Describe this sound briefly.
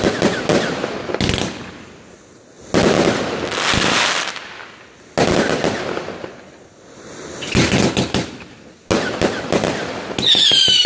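Heron 'Burning Wolf' 144-shot 25 mm compound firework cake firing rapid volleys of shots and bursting reports.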